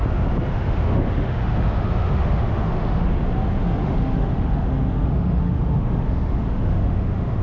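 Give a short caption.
A vehicle running close by: a steady low rumble with a faint whine that rises slowly in pitch.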